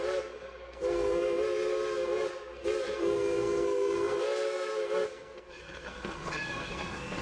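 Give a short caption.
Train running with wheels clicking over rail joints while its horn sounds repeatedly, ending in three loud, long blasts.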